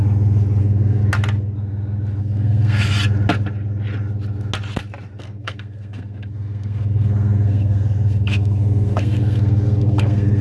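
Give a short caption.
An engine idling steadily, with scattered scrapes and knocks as a window screen frame is handled and set onto a load of scrap.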